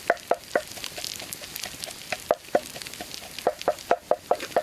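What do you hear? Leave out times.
A utensil working in a bowl.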